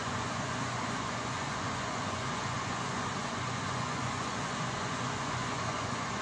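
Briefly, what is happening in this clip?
Steady, even mechanical drone of equipment-room machinery, a low hum with a stronger mid-pitched band, unchanging throughout.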